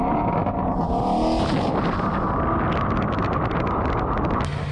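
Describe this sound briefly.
Modified C7 Corvette Grand Sport's 6.2-litre V8 accelerating.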